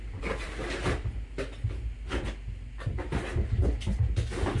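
Kittens scampering and pouncing around a nylon pop-up play tunnel: irregular soft rustles, scratches and taps, with a few low thumps past the middle.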